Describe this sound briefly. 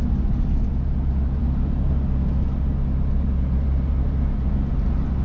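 A motor vehicle's engine running with a steady low hum that holds even throughout.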